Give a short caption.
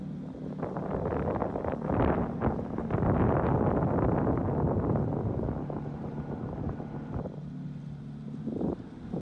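Boat motor running steadily at low speed.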